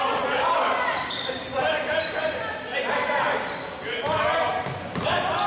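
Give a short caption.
Basketball dribbled on a hardwood gym floor, the bounces echoing in a large gymnasium, under steady chatter of spectators.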